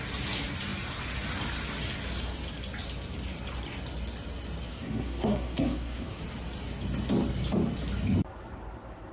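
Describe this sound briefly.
Water spraying from a handheld shower head onto a dog in a shower stall: a steady hiss of running water with a few short knocks along the way.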